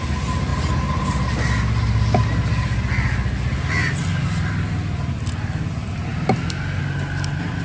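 A heavy cleaver chopping through fish steaks onto a wooden log block: two sharp chops, the louder one near the end, over a steady low hum.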